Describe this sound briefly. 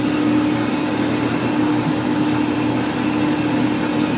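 A steady mechanical hum holding one pitch, over an even faint hiss.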